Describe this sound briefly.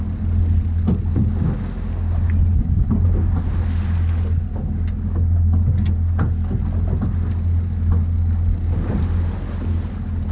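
Boat engine running steadily under way, a constant low drone, with a rushing haze of water and wind over it and scattered light knocks and clicks.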